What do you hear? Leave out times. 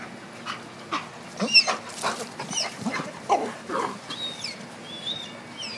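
Dogs at play: knocks and scuffles.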